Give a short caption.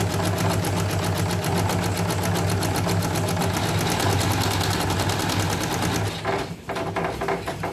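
Elna portable embroidery machine stitching a design.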